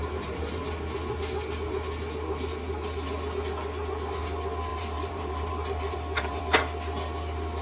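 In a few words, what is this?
lathe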